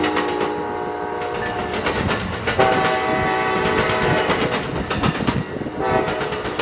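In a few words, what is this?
train horn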